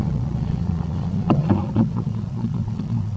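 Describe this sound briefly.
Steady low motor hum.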